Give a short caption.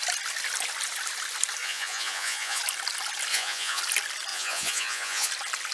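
Small creek running and splashing, with water sloshing and swirling in a plastic gold pan as gravel is washed in it; many small splashes and clicks throughout.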